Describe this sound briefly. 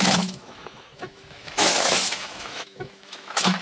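A car tyre rolling over and crushing small objects: four short bursts of cracking and crunching.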